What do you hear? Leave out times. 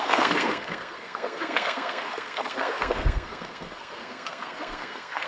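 Water of a shallow, clear river running, with irregular swells of splashing and rustling noise.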